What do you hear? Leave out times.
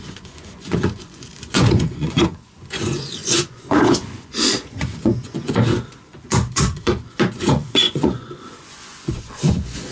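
Painter's tool being pried and tapped with a hammer into the seam of swollen, stapled particle-board cabinet trim. Irregular sharp knocks, scrapes and creaks come as the trim is worked loose from its staples.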